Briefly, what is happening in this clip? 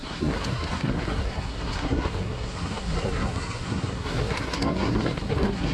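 Wind buffeting the microphone of a camera on a moving mountain bike, mixed with a steady clatter of tyres and frame rattling over a rough trail.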